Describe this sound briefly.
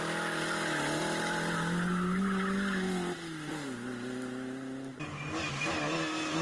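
Lada rally cars' four-cylinder engines revving hard, one car after another, the pitch climbing and dropping again and again as they lift off and accelerate through a tight slalom. Tyres scrub and skid under the sideways driving.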